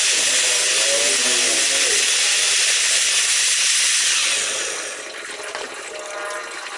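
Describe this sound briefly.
Power drill running steadily with a loud hiss.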